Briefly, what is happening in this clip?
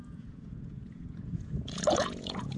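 A hooked palometa splashing at the water surface in a few short bursts, over a low steady rumble.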